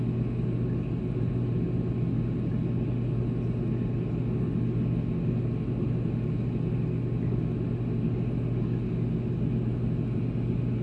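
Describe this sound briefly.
Steady low hum of reef-aquarium pumps running, unchanging in pitch and level.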